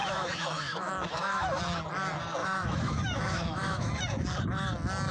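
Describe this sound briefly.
A flock of domestic geese honking nonstop, many short calls overlapping from several birds at once.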